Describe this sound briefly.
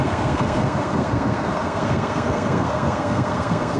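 Electric dirt bike at cruising speed.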